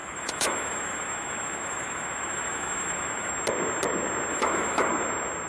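Underwater recording of sharp knocks over a steady hiss: a quick pair about half a second in, then four more over about a second and a half near the end. These are the banging noises Canadian search aircraft heard from under the ocean during the Titan submersible search. Some once took them for knocking from inside the sub; they have since been judged to come from another source, possibly a ship in the search.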